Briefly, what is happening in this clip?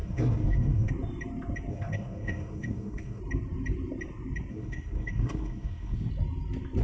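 Car cabin noise while driving: steady engine and road rumble with a few knocks.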